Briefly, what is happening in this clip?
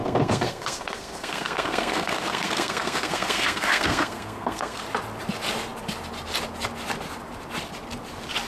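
Potting and planting handling noise: a plastic bag crinkling and coarse granules pouring and rattling into plastic planter boxes, with gloved hands rustling through potting soil and plants.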